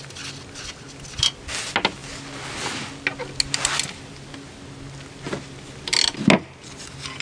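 Scattered metallic clicks and knocks of a socket wrench and loose bolts as the skid plate is unbolted from under a dirt bike's engine, with the loudest knock a little before the end.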